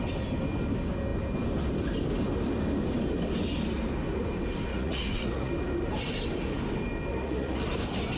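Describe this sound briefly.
Union Pacific freight train rolling past at close range: a steady heavy rumble of wheels on rail.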